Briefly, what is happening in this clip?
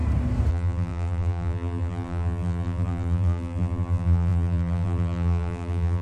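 Steady low roar of gas flames from an infrared gas grill and a handheld blowtorch searing wagyu beef skewers.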